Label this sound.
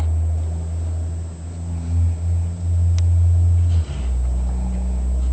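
puppy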